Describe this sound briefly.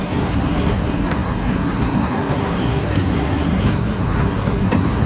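Cotton swab packaging machine running.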